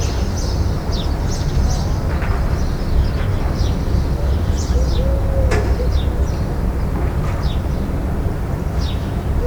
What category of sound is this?
Soundscapes > Urban